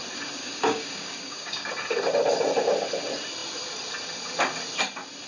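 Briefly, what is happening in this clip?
Drip coffee maker brewing.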